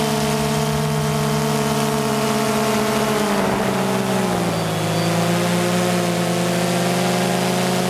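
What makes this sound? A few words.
drone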